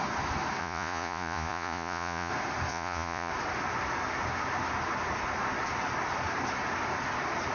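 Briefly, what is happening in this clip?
Belt-driven patoz threshing machine running steadily under load as crop is forked into it: a continuous mechanical din with small low knocks.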